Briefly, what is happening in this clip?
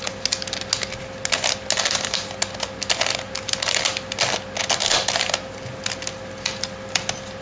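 Plastic mirror-block cube (irregular 3x3x3 Rubik's-type puzzle) being turned by hand during a solve: quick, irregular clicks and clacks of its layers turning and snapping into place, in flurries with short pauses between them.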